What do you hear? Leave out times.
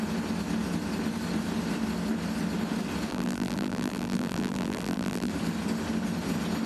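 Hotpoint Aquarius WMA58 washing machine on its spin cycle, the drum turning with a loud, steady low drone: the sound of very bad drum bearings.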